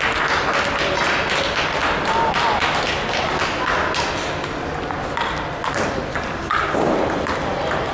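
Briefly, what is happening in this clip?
Table tennis rallies: a celluloid ball clicking sharply off sandpaper paddles and the table in quick back-and-forth runs, with short pauses between points.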